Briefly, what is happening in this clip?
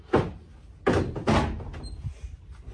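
Cordless drill driving screws into plywood.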